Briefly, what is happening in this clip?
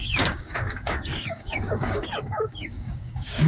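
Backyard silkie chickens clucking and giving many short, high, falling chirps.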